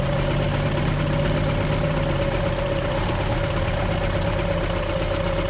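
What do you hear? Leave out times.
A vehicle's engine running.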